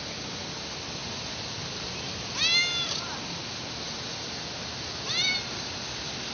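Domestic cat meowing twice: a longer meow that rises and falls about two and a half seconds in, and a shorter one a couple of seconds later.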